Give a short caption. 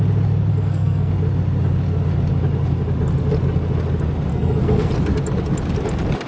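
Car engine and tyre rumble heard from inside the cabin while driving on a snow-packed ice road over a frozen lake.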